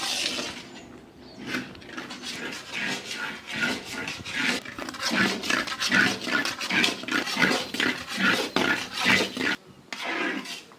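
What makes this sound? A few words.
ladle stirring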